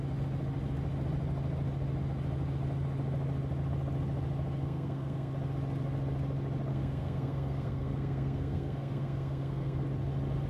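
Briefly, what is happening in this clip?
Light helicopter's engine and main rotor running steadily, heard from inside the cabin as a loud, even drone with a strong low hum.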